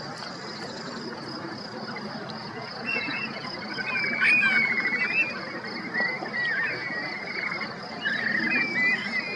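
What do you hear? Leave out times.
A mixed flock of shorebirds calling.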